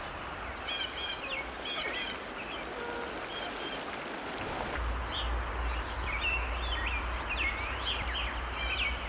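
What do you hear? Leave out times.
Small birds chirping and twittering over a steady outdoor hiss and a low rumble of wind.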